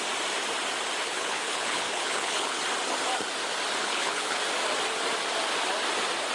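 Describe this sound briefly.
Waterfall with a single drop of about 64 m falling into its plunge pool, and its rocky stream running below: a steady, dense rush of water.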